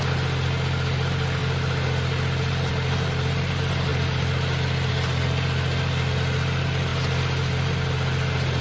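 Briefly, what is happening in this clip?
A John Deere tractor's diesel engine running steadily under load while it pulls a PTO-driven rotavator through the field.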